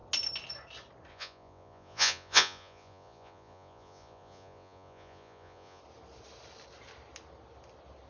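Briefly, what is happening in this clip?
A few sharp metallic clicks as a lever-action rifle is handled and readied.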